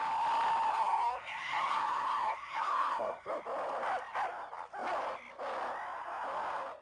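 A troop of apes screaming and shrieking in a threat display, many calls overlapping. A long held scream about half a second in is the loudest, followed by rapid, bending cries that break off and start again.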